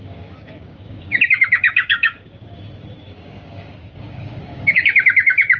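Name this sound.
bulbul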